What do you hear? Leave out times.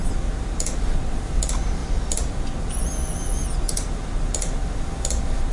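Computer mouse clicking while files are selected and opened.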